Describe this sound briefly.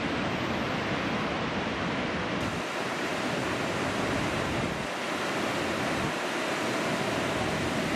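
Large ocean waves breaking and surf washing, with wind noise on the microphone.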